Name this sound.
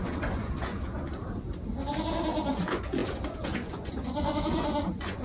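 goat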